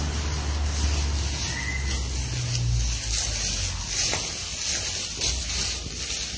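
Rustling and rubbing of sheep moving about on straw bedding, with a low rumble that fades out about two and a half seconds in.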